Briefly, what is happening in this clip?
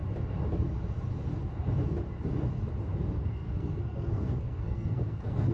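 Running noise of a JR East E233-series electric train, heard from its front cab: a steady rumble of wheels on rail, with irregular sharp clacks as the wheels pass over rail joints.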